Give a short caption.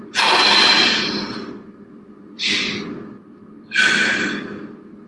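A man taking slow, deep breaths while holding a thoracic rotation stretch: four audible breaths, the first long and loudest, the next three shorter at roughly even spacing. The deep breathing is used to ease the chest open into more rotation.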